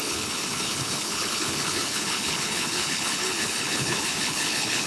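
Small Lego Power Functions electric motor switched on and running steadily, a whir as it drives the truck's winch to reel in its string.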